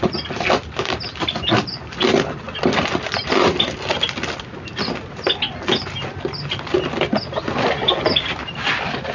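Cardboard box and plastic wrapping being handled and pulled open, with crinkling and irregular knocks. Small birds chirp in the background, short high notes repeating every second or so.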